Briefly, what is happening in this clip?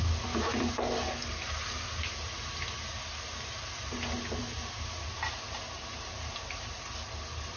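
Sliced onions, fried to brown, sizzling in hot oil in a wok, a steady hiss, with a wooden spatula scraping and stirring through them.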